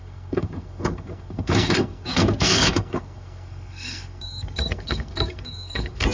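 Cordless drill motor run in two short bursts, with knocks of handling before them and light clicks after.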